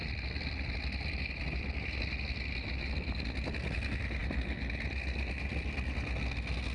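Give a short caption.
Miss Geico offshore racing catamaran's engines running steadily at low speed, a deep rumble under a steady high whine.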